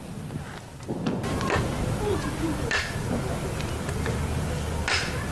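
Wood fire crackling: three sharp single pops a second or two apart over a faint steady background.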